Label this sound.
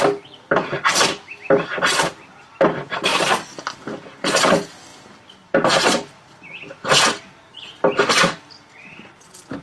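hand plane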